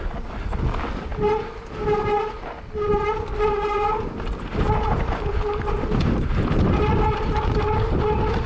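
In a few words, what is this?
bike brakes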